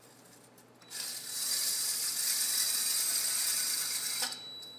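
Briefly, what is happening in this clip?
Drill spinning a fine stone hone inside a tractor's 3-point hitch lift cylinder, the stones scraping the bore to clean up rust rather than cut a cross-hatch.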